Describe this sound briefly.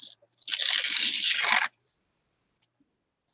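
Old book-page paper being torn by hand: a few short rips.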